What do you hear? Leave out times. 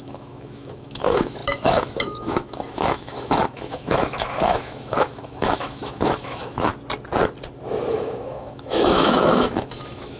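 Close-up eating sounds of ramen noodles: wet chewing and mouth clicks throughout.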